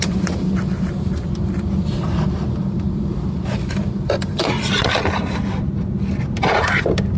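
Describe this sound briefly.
A few scrapes and knocks of things being handled, with sharp clicks.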